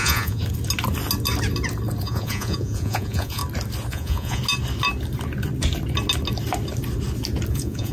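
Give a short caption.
Chow chow puppy eating off a ceramic plate, with many irregular sharp clinks as it eats against the plate.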